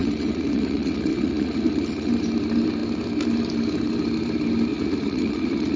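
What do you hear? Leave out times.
Homemade Bedini circuit with a modified brushed fan motor running steadily, giving a continuous, even whirring hum.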